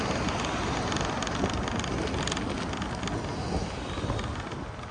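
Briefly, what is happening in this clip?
Outdoor street noise.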